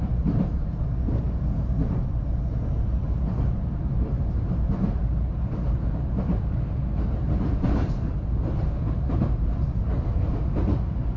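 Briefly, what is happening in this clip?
Local electric train running between stations, heard from inside the carriage: a steady low rumble of the wheels on the rails with frequent irregular clicks and knocks as the wheels pass over rail joints.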